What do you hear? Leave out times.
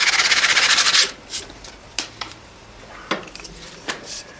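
Sandpaper rubbed by hand over a wooden saw handle in a steady scratchy hiss.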